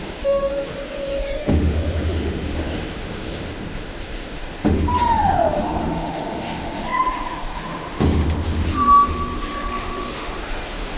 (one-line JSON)
{"title": "Voices in the Old Sewage Cleaning Station", "date": "2009-08-10 09:35:00", "description": "Visitation of sedimentation tanks in complex of Old Sewage Cleaning Station in Bubeneč. There are 10 sedimentation tanks 90 meters long and 6 meters deep. There is amazing acoustics In the space just 4 meters under the ground. The length of the sound delay is about 12 seconds. You can hear the voice of sound artist Kanade and running water.", "latitude": "50.11", "longitude": "14.40", "altitude": "183", "timezone": "Europe/Prague"}